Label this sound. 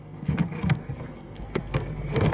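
food tray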